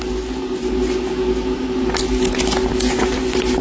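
Folded sheet of paper rustling and crackling as it is opened out, with a few short, crisp crackles from about two seconds in.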